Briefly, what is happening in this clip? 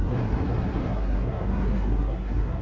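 Road and traffic noise from a car driving on a busy city road: a steady low rumble of engine and tyres, with surrounding traffic passing by.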